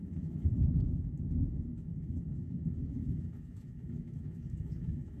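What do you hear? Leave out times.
Thunder.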